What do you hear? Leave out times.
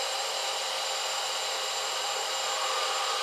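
DeWalt DCS377 cordless brushless compact bandsaw running, with a steady high whine.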